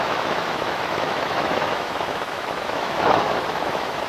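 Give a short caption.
Steady rain pattering on the fabric of a roof-top tent, heard from inside.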